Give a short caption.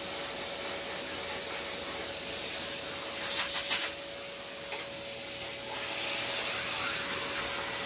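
Vacuum cleaner running with a steady high whine and suction hiss as its crevice tool sucks dust and debris off a plastic vacuum base plate.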